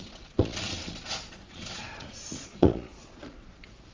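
Handling sounds at a paper-covered craft table: two knocks, the second and louder one near three seconds in, with light rustling between.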